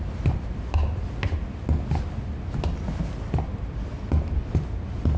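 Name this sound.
footsteps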